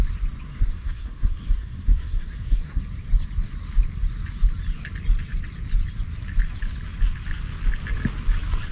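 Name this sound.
water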